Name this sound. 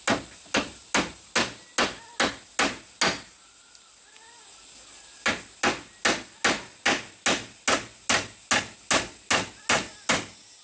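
striking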